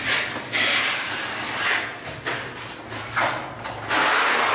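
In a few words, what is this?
hand sanding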